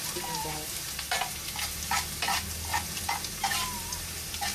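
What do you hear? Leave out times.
Pieces of pindang tongkol (boiled salted tuna) sizzling in oil in a small non-stick frying pan on a gas burner. A spatula clicks and scrapes against the pan many times as the fish is stirred and turned.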